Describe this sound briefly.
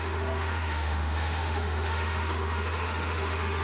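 Heavy diesel earthmoving machinery running steadily under load, with a low, even engine sound throughout.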